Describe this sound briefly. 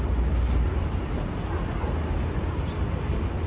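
Outdoor city ambience at night: a steady low rumble with an even haze of noise above it.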